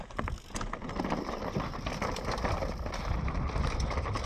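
Mountain bike descending a rocky dirt trail at speed: tyres crunching over stones and loose ground, with a constant run of clicks and rattles from the bike over the bumps.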